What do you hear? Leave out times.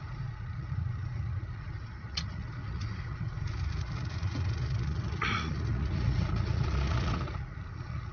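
Engine and road rumble heard from inside a moving car's cabin, low and steady, with a few faint clicks.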